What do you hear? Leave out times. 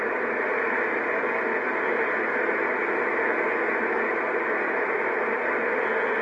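A steady, even rushing noise with no breaks or changes in loudness.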